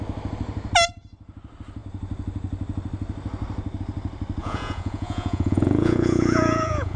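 Small motorcycle engine running at low speed, with a handlebar-mounted canned air horn sounded: a very short blip about half a second in, then a longer blast near the end whose pitch sags as it stops.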